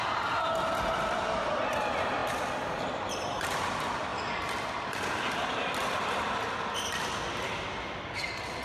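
Badminton rackets striking a shuttlecock during a rally: sharp cracks roughly every one and a half to two seconds, over a steady background of voices in a large sports hall.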